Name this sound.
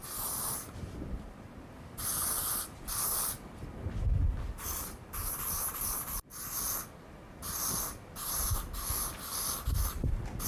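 hairspray can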